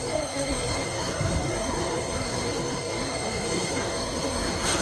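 Thameslink Class 700 electric multiple unit standing at the platform, its onboard equipment giving a steady hum with several fixed high whining tones. Near the end a rougher, louder noise comes in over it.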